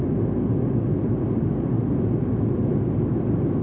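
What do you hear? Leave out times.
Jet airliner cabin noise in flight: a steady, deep rushing of engine and airflow noise heard from a window seat over the wing, holding the same level throughout.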